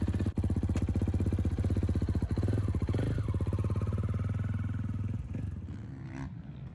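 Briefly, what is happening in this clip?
Dirt bike engines.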